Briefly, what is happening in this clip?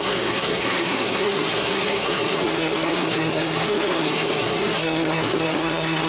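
Fishing boat under way at cruising speed.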